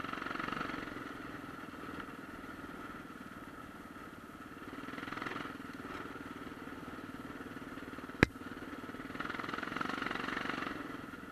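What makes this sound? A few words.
motorcycle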